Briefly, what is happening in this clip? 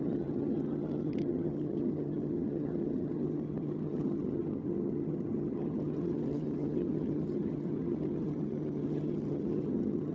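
Steady engine and rushing-air noise inside a jet airliner's cabin in flight, a constant low drone with no changes.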